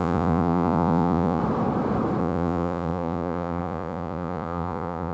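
Steam locomotive A 428 working a passenger train at a distance: a steady, blurred exhaust noise with no distinct beats, slowly fading.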